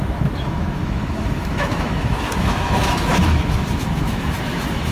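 Steady low outdoor rumble like distant traffic, with a brief sharper noise about three seconds in.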